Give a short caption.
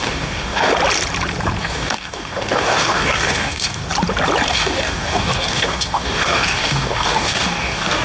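Sea water lapping and splashing against a kayak's hull: a steady wash of water with many small, irregular splashes.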